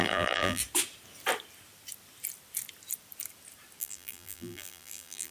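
Silicone spatula spreading a moist vegetable filling over raw dough: a louder scraping rustle in the first second, then faint scattered ticks and soft wet squishes.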